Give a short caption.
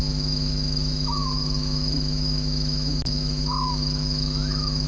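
Steady night chorus of crickets, over a constant low hum.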